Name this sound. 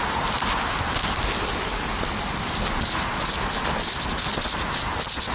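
scratching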